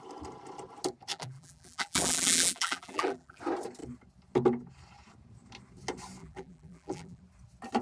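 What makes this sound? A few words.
metal lathe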